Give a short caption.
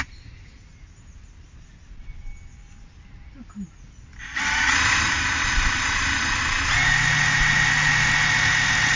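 Cordless drill-driver on a low setting, driving self-drilling screws into a softwood frame.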